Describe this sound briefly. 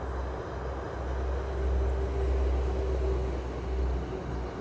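Passenger train passing on the main line.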